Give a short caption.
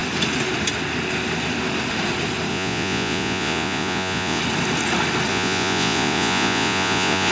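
Deutz-Fahr Agrotron tractor engine running steadily under load while it drives a Massey Ferguson 185 large square baler through barley straw, the baler's machinery running with it in one continuous steady hum.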